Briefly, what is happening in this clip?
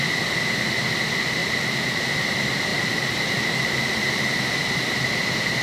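F-15SG jet turbines running on the ground: a steady high whine over a rush of noise.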